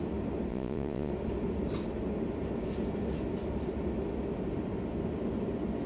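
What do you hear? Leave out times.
Steady low rumble and hum of a Helsinki city tram, heard from inside the car.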